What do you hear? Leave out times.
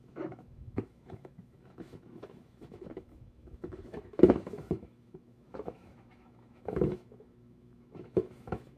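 Cardboard laptop box being handled: irregular scrapes, taps and rustles as the black outer sleeve is slid off the red inner box.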